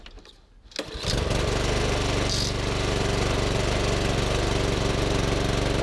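Honda four-stroke engine on a rotary lawnmower, pull-started: a couple of clicks from the pull, then it catches about half a second in and runs steadily.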